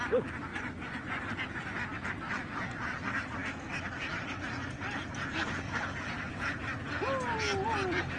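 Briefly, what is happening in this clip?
A large, tightly packed flock of laying ducks quacking continuously as it is driven up a loading ramp.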